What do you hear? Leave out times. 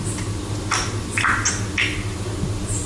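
Bubbles in a glass of water, heard close up as a dozen or so short, irregularly spaced plinks and pops, over a faint steady low hum.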